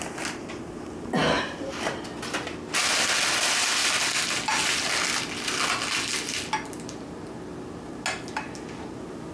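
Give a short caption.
A spoon knocks and scrapes against a casserole dish.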